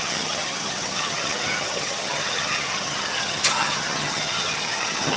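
Steady outdoor hiss with faint distant calls, and a single sharp click about three and a half seconds in.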